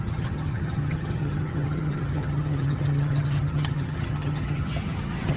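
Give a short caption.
A truck's engine idling steadily, a low even hum heard from inside the cab.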